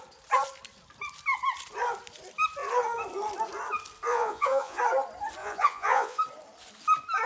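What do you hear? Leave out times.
Bluetick coonhounds in a wire kennel barking and yipping over and over, in quick strings of short calls with brief pauses between them.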